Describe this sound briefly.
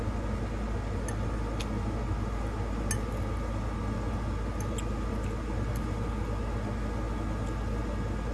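Small, scattered clicks and smacks of someone chewing and of a fork touching a bowl while eating spaghetti and garlic bread. Under them runs a steady low hum and rumble.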